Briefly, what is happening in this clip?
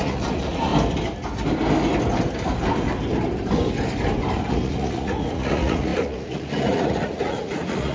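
Freight train of loaded centerbeam flatcars rolling past: a steady rumble of steel wheels on the rails with frequent clicks as the wheels pass over the joints.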